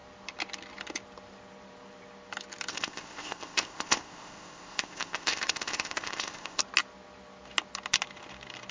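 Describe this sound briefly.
Screwdriver and hands working on a plastic oscilloscope case: scattered clicks, ticks and light plastic knocks as the back-case screws are driven in and the unit is handled.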